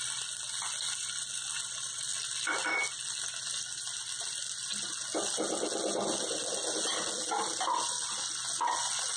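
Oil sizzling steadily under semolina batter frying in a nonstick pan, a constant high hiss, with a soft knock about three seconds in and another near the end.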